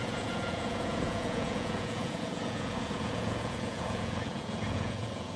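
Medical helicopter idling on the ground after landing, its turbine engine running and main rotor turning with a steady hum.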